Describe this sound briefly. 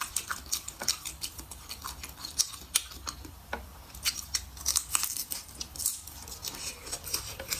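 Close-miked biting and chewing of a pan-fried grilled pork sausage: a steady stream of short wet clicks and smacks from the mouth.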